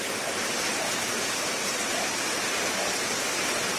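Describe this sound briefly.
Steady rain falling on garden foliage, an even hiss with no break.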